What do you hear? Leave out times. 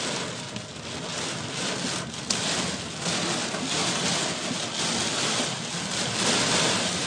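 Heavy rain pelting a car's roof and windshield, heard from inside the cabin as a dense, steady hiss that surges slightly, with a couple of sharp knocks of impacts on the body. It cuts in after a moment of silence.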